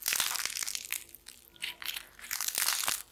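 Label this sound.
clay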